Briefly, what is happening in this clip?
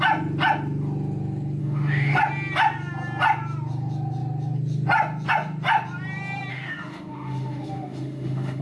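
Animal calls: quick runs of short, high yelps, three to six at a time.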